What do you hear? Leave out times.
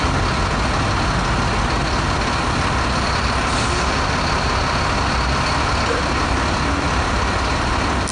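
Truck diesel engine running steadily while the truck-mounted hydraulic crane is worked by radio remote.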